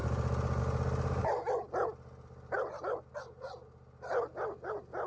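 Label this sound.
riding lawnmower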